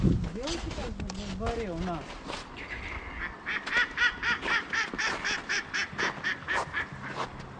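A duck quacking in a rapid series of about a dozen short calls, roughly three a second, starting about halfway through and tailing off near the end.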